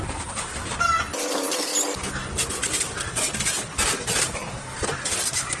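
A hen clucking, with scattered light clicks and taps.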